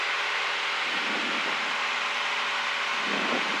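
Cessna 172's engine and propeller running steadily in cruise, heard inside the cabin as an even drone with a steady hum of engine tones under a wash of air noise.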